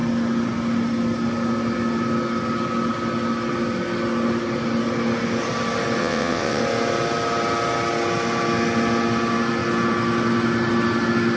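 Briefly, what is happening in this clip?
Hydraulic power unit of a four-column hot forging press running steadily, a hum made of several held tones with a hiss above it.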